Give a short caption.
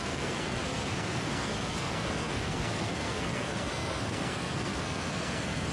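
Waterfall and rapids rushing: a loud, steady, dense wash of falling water.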